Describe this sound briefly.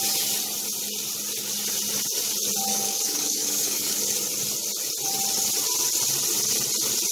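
Butter sizzling in a pan of hot oil.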